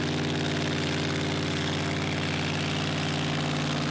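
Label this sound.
pickup engine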